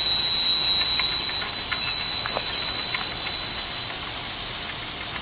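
Wilesco D-18 toy steam engine's boiler at working pressure, giving a steady thin high whistle over a faint hiss of steam as the throttle valve is opened, with a few faint clicks. The whistling is the sign that the boiler is up to pressure and ready to run.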